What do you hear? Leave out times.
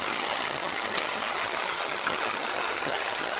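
Steady rush of a fast-flowing river over stones.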